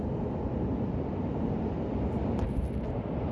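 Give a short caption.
São Paulo Metro train running through a curved tunnel, heard from aboard: a steady rumble of wheels on rail with wheel squeal.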